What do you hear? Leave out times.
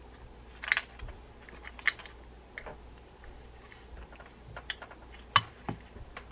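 Scattered small clicks and taps of metal reel parts being handled as the main gear is fitted into a D.A.M. Quick 441N spinning reel's housing.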